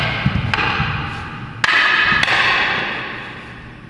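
Sharp clacks of a wooden bo staff striking metal sai, about four blows: one right at the start, then three more about a second and a half apart. Each clash rings out loudly and fades slowly in the hall's echo.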